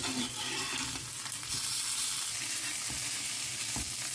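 Rava-coated sole fillets sizzling as they shallow-fry in oil in a cast iron pan, getting louder about two seconds in. A metal spatula scrapes and taps against the pan as a fillet is turned over.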